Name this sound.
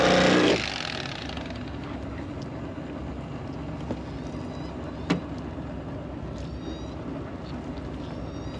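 electric motor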